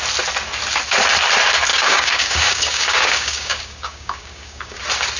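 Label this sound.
plastic rustling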